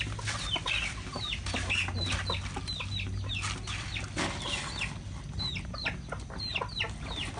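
Chickens calling nearby: many short, high, falling peeps in quick succession, with a faint low hum beneath.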